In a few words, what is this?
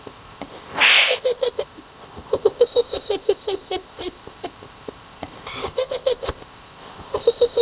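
animal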